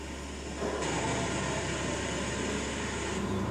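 Soundtrack of a projected video heard over room loudspeakers: a steady rushing, machine-like noise that swells louder about a second in and drops back near the end.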